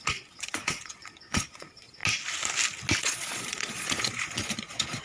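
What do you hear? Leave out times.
A knife chopping and prying into soil and yellow tree roots: a string of sharp knocks, with gritty scraping and crumbling earth between the strokes.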